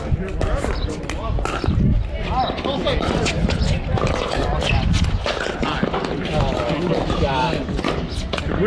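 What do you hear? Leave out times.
Pickleball paddles hitting a plastic ball in a doubles rally: a string of sharp pops at uneven intervals. Voices are heard among them.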